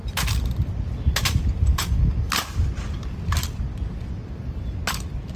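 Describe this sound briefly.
Honor guard rifle and foot drill: about nine sharp, separate clacks at uneven intervals over a low outdoor rumble.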